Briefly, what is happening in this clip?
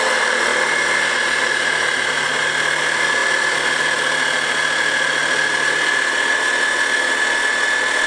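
Electric chop saw running and cutting through a metal tube at an angle.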